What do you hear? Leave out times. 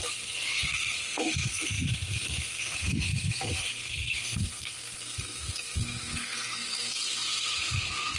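Pork pieces sizzling in oil in a nonstick frying pan, with frequent scrapes and knocks of a spatula stirring them against the pan.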